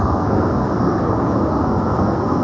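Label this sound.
underwater ambience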